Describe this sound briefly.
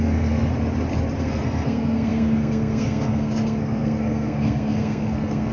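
Cabin sound of a Hino RK8 R260 bus on the move.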